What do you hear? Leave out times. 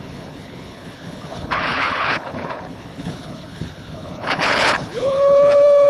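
Wind rushing over the microphone, with two stronger gusts.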